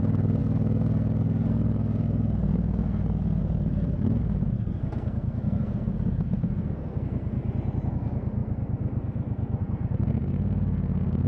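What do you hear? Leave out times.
Triumph Bonneville Bobber's 1200 cc parallel-twin engine and exhaust under way in slow traffic. The note rises and falls with small throttle openings.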